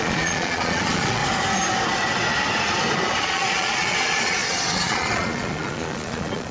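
Small steam tank locomotives rolling slowly past at close range, with a rumble of wheels on rail and wheel flanges squealing thinly. The noise drops away about five and a half seconds in as they move off.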